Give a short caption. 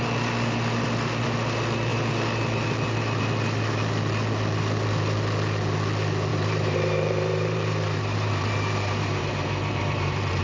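A tuned Mini's four-cylinder engine running hard under racing load, heard from inside the car.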